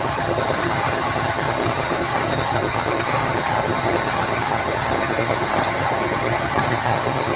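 Electric mixer running steadily as it beats a sweet bread dough of flour, eggs, milk and sugar; the motor is working harder as the dough turns compact. A single sharp click near the end.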